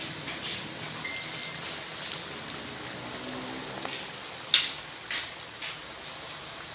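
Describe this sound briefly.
Soup at a rolling boil in a wide aluminium wok, a steady bubbling hiss, with a few sharp clicks.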